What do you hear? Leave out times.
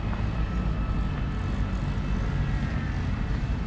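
Outdoor ambience: a fluctuating low rumble of wind on the microphone.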